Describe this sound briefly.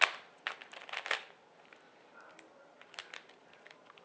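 Plastic Rubik's Cube being turned by hand.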